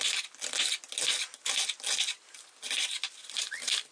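Large kitchen knife slicing through half a head of red cabbage on a plastic cutting board: a quick run of crisp crunching cuts, about three a second.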